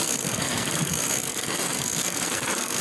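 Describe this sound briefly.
Bicycles riding on a paved path.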